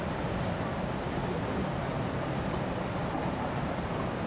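Whitewater rapid rushing: an even wash of river noise, at a flow of about 943 cfs.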